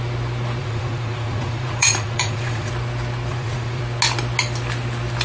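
Metal spoon clinking against a bowl of cereal and milk: a sharp clink about two seconds in, a lighter one just after, and a few more around four seconds and near the end, over a steady low hum.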